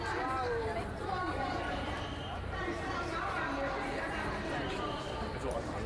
Ketagalan Boulevard, Taipei - Taiwan LGBT Pride
27 October, 17:09